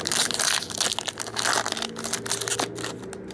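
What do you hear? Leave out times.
Foil trading-card pack wrapper torn open and crinkled by hand.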